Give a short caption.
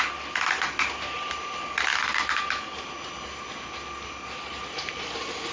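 A LEGO City 60337 Express Passenger Train running on plastic track: its electric train motor gives a steady whine.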